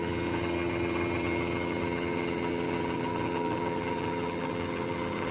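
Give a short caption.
Mastercraft oil-less air compressor switched on.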